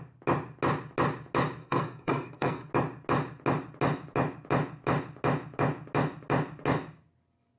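PDR tap-down tool struck in a steady rhythm against a Toyota Camry's steel trunk lid, sharp metallic taps about three a second, knocking down the high spots to bring the metal level after hail dents have been pushed out. The tapping stops about six and a half seconds in.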